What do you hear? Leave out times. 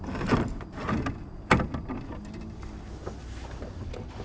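Scattered clicks, knocks and rustling from handling a just-landed largemouth bass and gear aboard a plastic fishing kayak.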